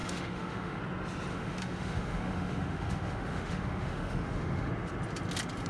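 Steady road noise of a car driving, heard from inside the cabin: low engine hum and tyre rumble, with a few faint light ticks.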